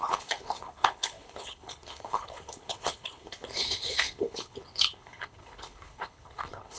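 Two people chewing and biting into fried chicken lollipops and chow mein noodles: scattered small crunches and sharp clicks of eating, close to the microphone.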